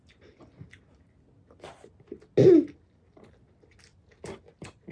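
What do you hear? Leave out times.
A person chewing pork belly and rice eaten by hand, a run of small wet mouth clicks and chewing sounds.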